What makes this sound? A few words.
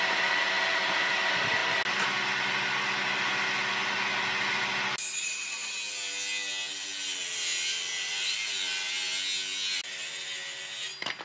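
circular saw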